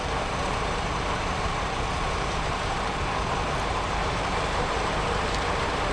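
Steady background rumble and hiss that does not change.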